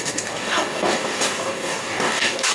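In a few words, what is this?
handling noise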